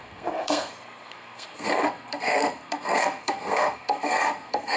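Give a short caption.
A spokeshave's blade shaving end grain around the knob of a hand-carved wooden baseball bat (a wood the maker thinks is mulberry), in short scraping strokes.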